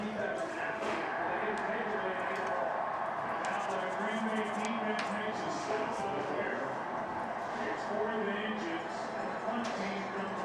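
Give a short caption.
Break shot in 8-ball on a 7-foot Valley bar table.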